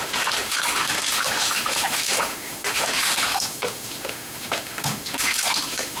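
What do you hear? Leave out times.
Water splashing and sloshing in a stainless steel dog water bowl as a baby's hands slap and paddle in it, in irregular bursts with sharp clicks.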